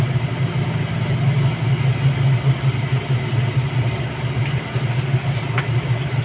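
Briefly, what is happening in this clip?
A steady low mechanical hum, like a motor or engine running, with a few faint ticks.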